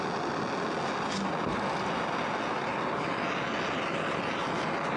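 Steady blowing hiss of a heat tool played on the butyl tape that seals a car's rear window, softening it so the glass can be freed. A small click sounds once, a little after the middle.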